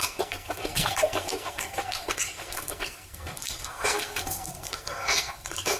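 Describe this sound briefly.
Close-up chewing and wet mouth sounds of someone eating mutton curry and rice with his hand, with many irregular soft clicks and smacks.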